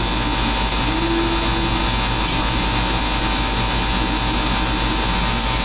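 Steady electrical mains hum, with a higher hum tone that comes and goes every second or two and a couple of faint clicks.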